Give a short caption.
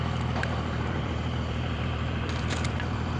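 A motor vehicle engine at a boat launch running with a steady low drone.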